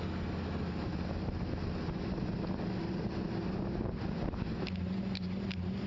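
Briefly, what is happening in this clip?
Jeep engine running steadily at low revs, heard from inside the cab while the Jeep drives off-road.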